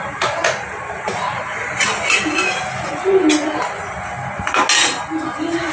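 Scattered clicks and clatter of a wooden rolling pin and hands on a steel rolling board as a stuffed potato paratha is pressed out and rolled, with the loudest clatter about four and a half seconds in.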